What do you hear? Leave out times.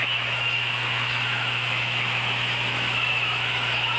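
Steady hiss with a low, constant hum: the background noise of an old VHS recording of a television broadcast, with no speech.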